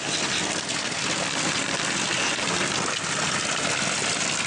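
Streams of water pouring from pipe spouts and splashing onto a wet concrete floor: a steady, even rushing splash.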